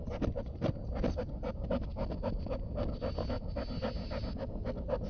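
A dog panting fast and rhythmically, faint and steady, as it digs and bites at hard dirt with its paws and mouth.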